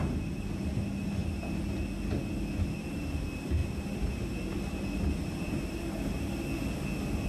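Steady drone of a parked jet airliner at the gate, heard from inside the boarding bridge: a low rumble with a constant high whine over it.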